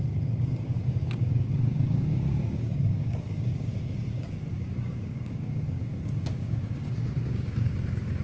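A 250 cc ATV buggy engine running at a steady idle, a low even sound with no revving.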